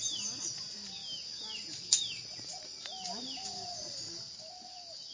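Small birds chirping in short falling notes, repeated every half second or so, over fainter, lower wavering calls. There is a single sharp snap about two seconds in.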